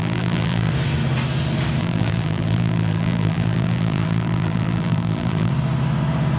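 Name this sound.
locomotive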